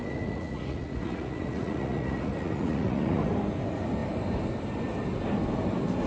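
Cheap Chinese Mavic-style toy quadcopter in flight: its propellers make a steady buzzing hum that grows louder about three seconds in, with a thin high whine that fades away in the first two seconds.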